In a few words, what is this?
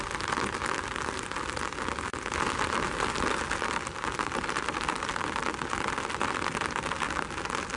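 rain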